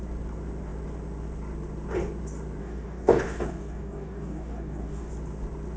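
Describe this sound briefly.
Steady low hum with a few soft knocks or bumps.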